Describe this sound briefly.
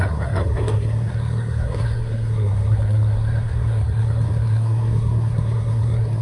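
Mini excavator's diesel engine running hard under hydraulic load as the machine, bogged in deep mud, pushes with its boom and bucket to free itself.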